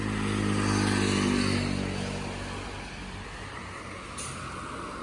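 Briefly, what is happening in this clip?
Motor vehicle engines from passing road traffic: a steady low drone.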